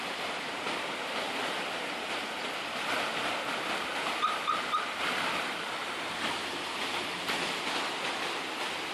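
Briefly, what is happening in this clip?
Floodwater from the overflowing Lybid river rushing over a concrete curb and across asphalt.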